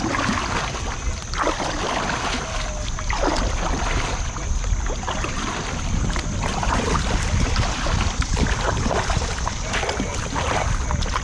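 Water splashing around a fishing kayak as it moves, in uneven splashes every second or two, over a low rumble of wind on the microphone.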